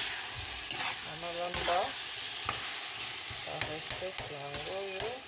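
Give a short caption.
Okra, tomato and onion sizzling in a cooking pot while a spoon stirs them, with frequent clicks and scrapes of the spoon against the pot.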